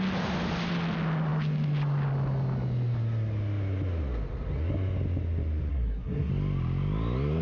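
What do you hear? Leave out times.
Yamaha MT-09's inline three-cylinder engine heard from on board.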